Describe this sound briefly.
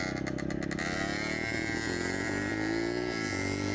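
Small dirt bike engine running under way, its revs climbing and dropping again and again as it accelerates and changes gear, with wind noise over it.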